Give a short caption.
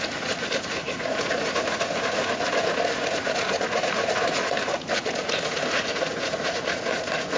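Van Der Hagen boar-bristle shaving brush swirling soft soap lather over a wet, stubbled face: a steady soft wet scrubbing with a fine crackle of bristles and bubbles.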